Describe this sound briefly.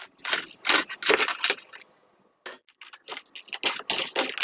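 Crabs stir-frying in a wok: crackling and spattering of hot sauce, with clicks and clatter of shells and spatula.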